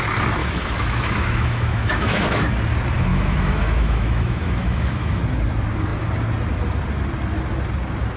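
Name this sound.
vehicle engine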